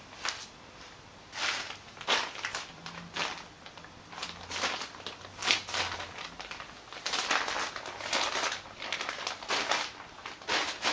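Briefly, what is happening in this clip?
Plastic stencil sheet and painter's tape being handled against a wall: crinkling, rustling and tearing.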